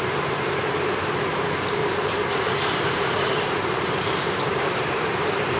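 Steady mechanical drone with a constant hum from a docked cruise ship's machinery, running evenly without change.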